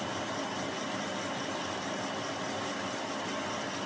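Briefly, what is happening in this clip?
Manual lathe running while its cutting tool faces a large spinning metal disc under coolant, a steady machining noise of scraping and whirring.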